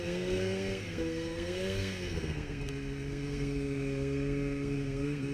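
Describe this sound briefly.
Snowmobile engine running while riding through deep snow, revving up and down again and again.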